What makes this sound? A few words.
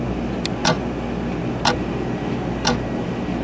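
clock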